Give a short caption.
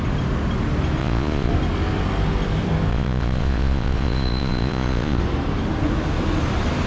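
Steady city street traffic.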